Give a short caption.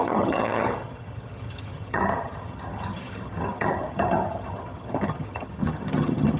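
Steel bearing puller parts clinking and clanking as they are handled and fitted together.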